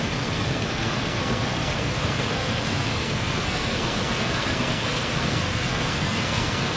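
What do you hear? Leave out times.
Small waterfall rushing steadily over a rock ledge into a foaming pool below.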